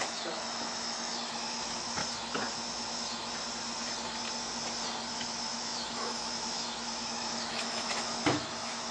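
Steady outdoor hiss with a high buzz that pulses about every three-quarters of a second and a faint low hum. There are a few faint knocks, and a single thump about eight seconds in.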